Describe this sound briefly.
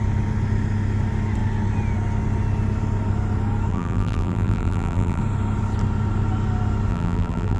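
Steady low hum of idling vehicle engines, with a few faint high glides over it.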